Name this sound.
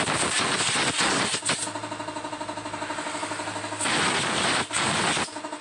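air blow gun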